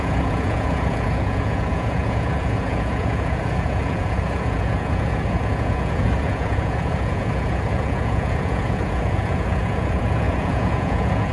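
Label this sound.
truck engine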